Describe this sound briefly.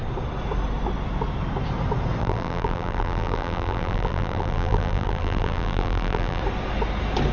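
Mercedes-Benz Actros L 1848 straight-six diesel heard from inside the cab while driving at low speed: steady engine running under road noise.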